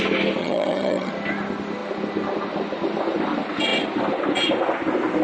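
Road traffic going by on a wide city street, a steady rush of passing vehicles, with two short high chirps about three and a half seconds in.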